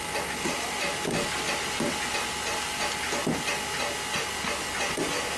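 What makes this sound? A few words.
watch movement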